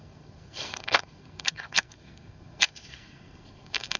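Handling noise from a 10mm Glock 20 pistol being loaded and worked: a string of sharp metallic clicks and clacks, with a short scrape about a second in.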